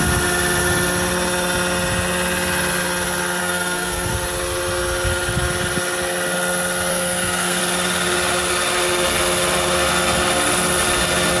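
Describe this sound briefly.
Electric 800-size Roban EC145 scale RC helicopter hovering: a steady, high motor and gear whine over the rotor blades' noise.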